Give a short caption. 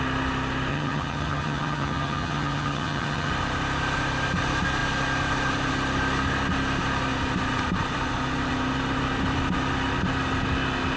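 ATV engine running steadily at a moderate pace while driving through shallow creek water, with water splashing and scattered short knocks.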